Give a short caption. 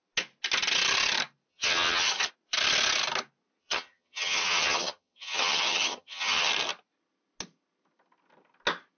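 Mini magnetic balls clicking as they snap onto one another, with bursts of rattling and scraping as clusters of balls are pushed and slid together.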